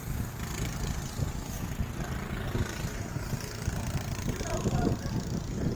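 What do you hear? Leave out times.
Wind rumbling on the microphone, with faint voices of onlookers in the background.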